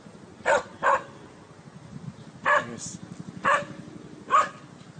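A dog barking: five short barks, a pair about a second in, then three more about a second apart.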